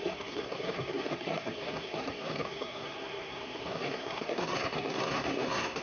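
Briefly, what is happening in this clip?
Electric hand mixer whirring steadily as its beaters whip egg whites in a glass bowl toward soft peaks.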